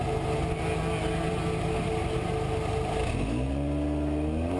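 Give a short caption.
Off-road race truck's engine running steadily.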